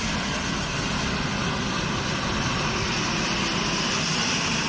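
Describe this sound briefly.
Jet engines of a Boeing 787-9 airliner on landing approach, passing close by.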